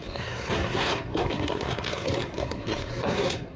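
A cardboard plastic-model kit box being opened and handled one-handed, with irregular rustling and crinkling of the plastic bags of parts inside and light clicks and knocks.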